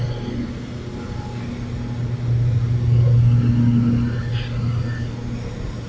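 Street sweeper truck running as it sweeps construction dirt and rocks off the road: a steady low engine drone that swells and fades as it moves along.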